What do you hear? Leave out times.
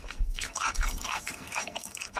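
Close-miked chewing of pizza: a steady run of crunching and wet mouth sounds.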